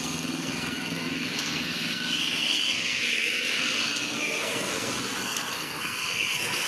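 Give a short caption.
Light road traffic on a city highway: cars, a small truck and motorcycles passing over the tyre hiss.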